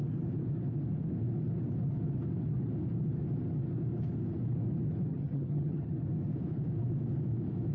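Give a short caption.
Steady low rumble of engine and airflow noise inside the cabin of a Boeing 787-8 in flight.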